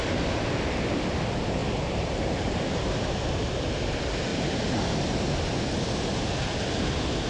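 Ocean surf breaking and washing up the beach, with wind buffeting the microphone: a steady rush with a heavy rumble.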